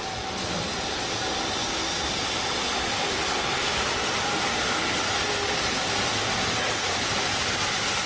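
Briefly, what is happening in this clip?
BR Standard Class 5 4-6-0 steam locomotive working a passenger train.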